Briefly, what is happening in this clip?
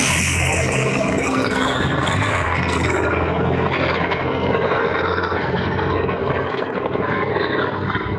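BMP-1 (BVP) infantry fighting vehicle's diesel engine running as it drives, mixed with a low-flying helicopter's rotor.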